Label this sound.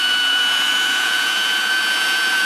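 gas turbine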